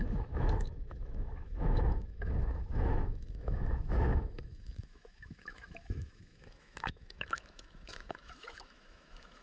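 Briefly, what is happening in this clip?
Water churned by a swimmer's strokes, heard from under the water.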